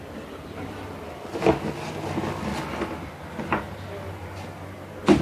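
Rummaging noises: things shuffled and shifted about, with three sharp knocks about one and a half, three and a half and five seconds in, the last the loudest, as objects are moved during a search.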